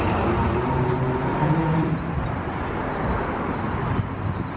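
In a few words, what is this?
engine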